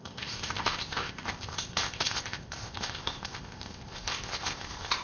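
Scissors cutting the top off the plastic wrapper of a Popin' Cookin' kit tray: irregular snips with the thin plastic crinkling and rustling as it is handled.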